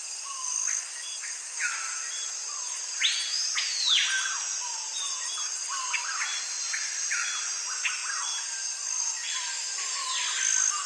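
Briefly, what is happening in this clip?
Birds calling over a steady high insect drone.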